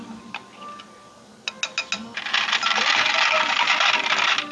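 Ice cubes pouring from a plastic scoop into a glass: a dense clinking rattle lasting about two seconds, with a few sharp clinks just before it.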